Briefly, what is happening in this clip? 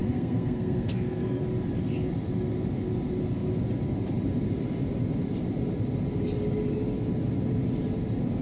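Steady cabin noise inside an Airbus A330-200 in cruise flight: the drone of the jet engines and rushing airflow over the fuselage, heard from a window seat behind the wing.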